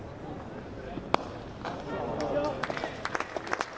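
A cricket bat striking the ball once, a single sharp crack about one and a half seconds in, as the batter plays a cover drive. Scattered light applause and faint voices from a sparse crowd follow.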